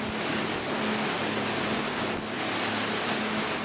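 Motorboat running at speed on open water: a steady engine drone under loud rushing of wind and water on the microphone.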